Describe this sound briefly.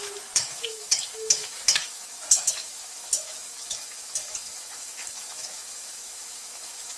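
Shredded tilapia deep-frying in hot oil in a wok.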